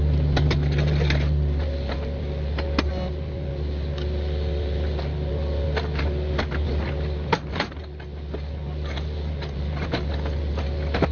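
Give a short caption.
An engine running steadily.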